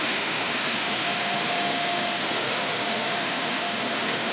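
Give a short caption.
Heidelberg SORMZ two-colour offset press running, a steady even hiss and whir of its motor, rollers and air pump.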